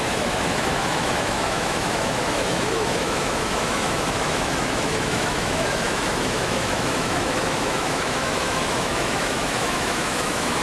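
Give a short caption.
Steady rush of an indoor waterfall, falling water making a loud, even noise.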